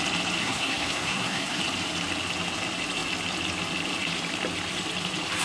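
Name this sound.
simmering curry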